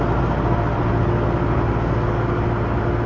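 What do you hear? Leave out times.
Tractor engine running steadily under load as it pulls a disc harrow through deep mud.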